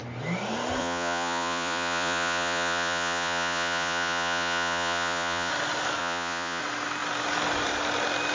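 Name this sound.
vacuum cleaner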